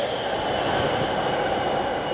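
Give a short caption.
NS Intercity train of coaches hauled by Traxx electric locomotives passing at speed: a steady rush of wheel and air noise.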